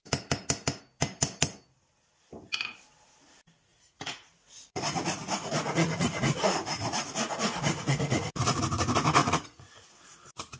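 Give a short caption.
Hand tools working wood.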